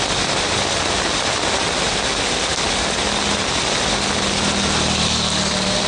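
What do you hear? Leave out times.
Heavy rain falling steadily on a paved street and foliage.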